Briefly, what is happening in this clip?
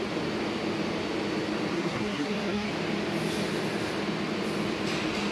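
R142A subway train pulling out of the station, its motors and wheels running steadily as it gets moving.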